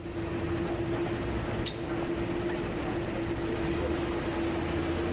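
Loud, steady background noise with a constant hum, fading in at the start, with a brief click about one and a half seconds in. A voice starts near the end.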